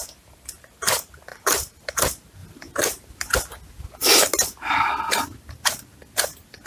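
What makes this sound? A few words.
knife whittling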